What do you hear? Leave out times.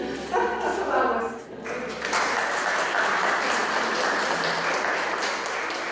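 A few voices.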